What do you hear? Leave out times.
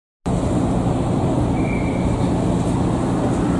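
Car ferry's engines running with a steady low drone under wind and water noise, heard from the deck while the ship manoeuvres into its berth.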